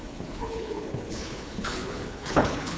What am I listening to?
Soundscapes > Indoors
Steps on the Stairs - Biennale Exhibition Venice 2025
The sound of steps on the stairs. Sound recorded while visiting Biennale Exhibition in Venice in 2025 Audio Recorder: Zoom H1essential